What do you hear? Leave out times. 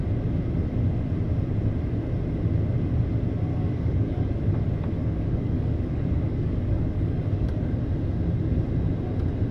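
Steady cabin noise of a Boeing 737-800 on approach, heard from a window seat beside the wing: a constant low rumble of engine and airflow with a thin steady whine from its CFM56-7B turbofans.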